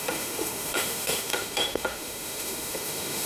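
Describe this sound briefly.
Wooden spatula stirring cooked moong dal in a stainless steel pressure cooker pot, knocking and scraping against the metal with irregular sharp taps that ring briefly, over a steady light sizzle of frying.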